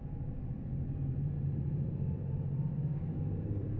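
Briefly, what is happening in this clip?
Mercedes-Benz O530 Citaro Facelift city bus diesel engine running under load.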